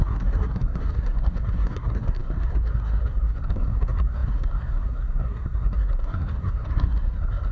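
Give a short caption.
Steady low rumble of a car on the move, heard from inside the cabin: tyre and engine noise.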